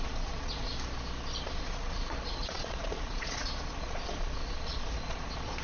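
Hands crumbling soil from a hibiscus root ball: loose potting soil and pumice grains rustle and fall onto newspaper with scattered small ticks and patters.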